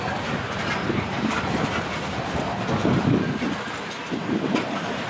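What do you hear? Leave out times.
Covered hopper cars of a freight train rolling past close by: a steady rumble and rattle of steel wheels on rail.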